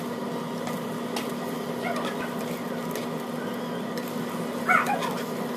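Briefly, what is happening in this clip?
Cooking egg in a nonstick frying pan, with a plastic spatula lightly clicking and scraping against the pan as the seaweed egg roll is turned and rolled, over a steady hum with a few steady tones.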